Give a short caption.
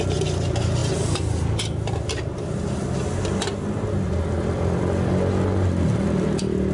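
A metal spatula scraping and tossing fried rice around a large aluminium wok, over the steady sizzle of the frying.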